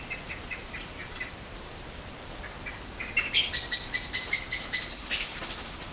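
A small animal gives a rapid run of high-pitched chirps, about five or six a second, for about two seconds a little past the middle. Fainter, similar ticks come near the start.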